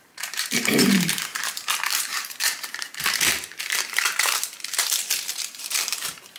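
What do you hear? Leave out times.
Thin plastic wrapping crinkling and rustling in a dense run of short crackles as it is pulled at and cut open with scissors.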